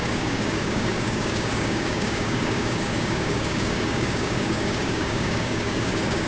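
Steady background hiss with a low hum underneath, unchanging throughout.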